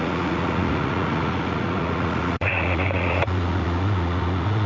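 Parked fire trucks' diesel engines idling, a steady low hum under even engine noise. A brief high-pitched tone sounds for under a second about two and a half seconds in.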